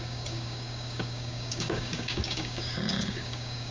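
A few scattered, sharp clicks from a computer keyboard and mouse, the loudest about two seconds in, over a steady low hum.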